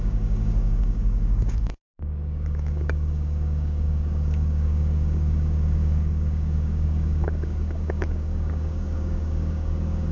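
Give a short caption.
Engine of a UAZ 452-family van (Bukhanka) heard from inside the cab while driving.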